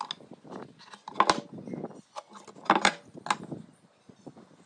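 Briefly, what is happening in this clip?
Pine boards and a steel square being handled on a wooden workbench: scattered knocks, taps and rubbing as cut lines are marked out by hand.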